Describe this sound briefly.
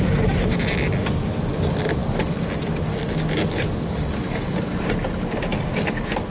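Scattered clicks and scrapes from handling a plastic circuit breaker and its wires inside a metal breaker panel, over a steady low rumble.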